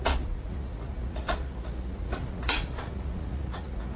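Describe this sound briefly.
A series of hard clicks and light clatter, about seven or eight at irregular spacing, from fitting the bobbin case back into a Janome sewing machine's bobbin compartment and handling its hinged cover plate. A low steady rumble runs underneath.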